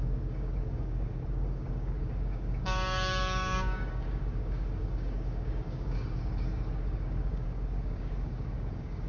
Gushan, Kaohsiung - Port next to the park